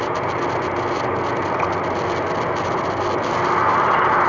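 Steady road and engine noise of a car driving at highway speed, recorded from inside the car by a dashcam. It grows louder near the end.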